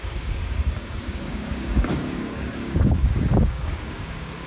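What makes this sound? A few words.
wind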